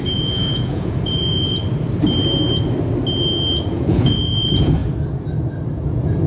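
Door-closing warning beeps on a CSR Zhuzhou LRT train: a high steady beep about once a second, five times, stopping about four and a half seconds in, over the steady low hum of the train.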